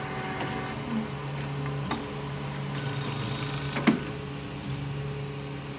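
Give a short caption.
Prusa i3 MK3 3D printer holding still while its nozzle heats: its fans hum steadily.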